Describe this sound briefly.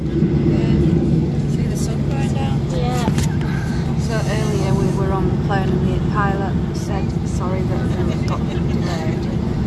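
Steady low drone of an airliner's engines and cabin air heard inside the passenger cabin, with a constant low hum.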